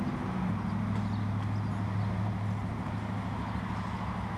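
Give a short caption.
John Deere 5101E tractor's 4.5-litre PowerTech four-cylinder diesel idling with a steady drone.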